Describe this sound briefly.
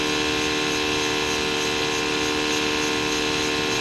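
Steady machine hum with several even, unchanging tones, as from an electric motor-driven unit running continuously.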